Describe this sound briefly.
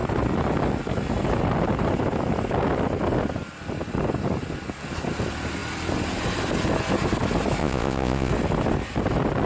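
Onboard sound of a Honda Varadero 125 V-twin motorcycle on the move: a steady rush of wind on the microphone mixed with the running engine.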